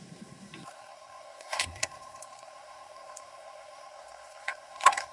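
Small handling noises of hands working electrical wiring on a workbench: a short cluster of clicks with a soft knock about one and a half seconds in, and a louder cluster of clicks and rustles near the end.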